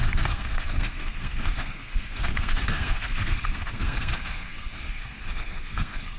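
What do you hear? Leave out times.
Mountain bike descending a rough forest trail: tyres rolling over roots, stones and dry leaves, with frequent irregular knocks and rattles from the bike as it bumps along.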